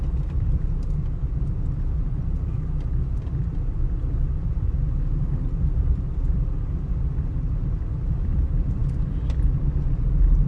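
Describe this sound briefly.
A car's engine and tyres running at low speed, heard from inside the cabin as a steady low rumble, with a few faint ticks.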